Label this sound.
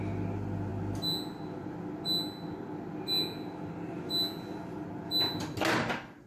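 microwave oven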